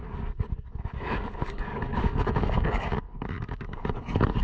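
River water splashing and sloshing as a brown trout is handled in a landing net and lowered back into the current, with many short splashes over a steady low rumble.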